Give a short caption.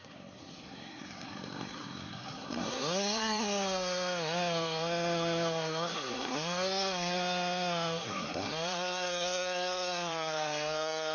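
Husqvarna 560 XP two-stroke chainsaw.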